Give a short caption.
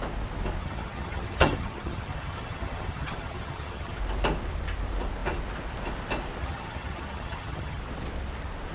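Scattered light metallic clicks and taps of hand tools on a metal lathe's toolpost as the cutting tool is adjusted and clamped.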